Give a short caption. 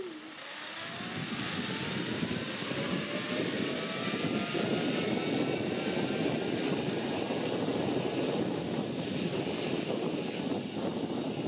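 Zipline trolley running down a steel cable, its pulley whine rising in pitch as it gathers speed, under steady rushing wind noise on the rider's camera.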